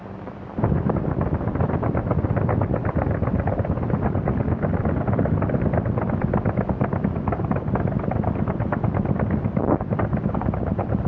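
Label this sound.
tractor engine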